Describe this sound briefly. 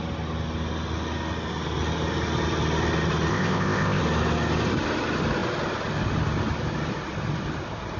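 Farm tractor's diesel engine running steadily while pulling a rotary tiller through wet paddy soil, with the churning of the tiller.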